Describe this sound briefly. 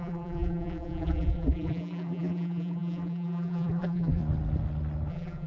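Small propeller airplane droning steadily, a low engine-and-propeller hum with an even stack of tones.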